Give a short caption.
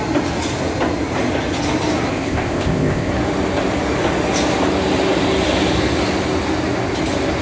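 New York City Subway train at a station platform.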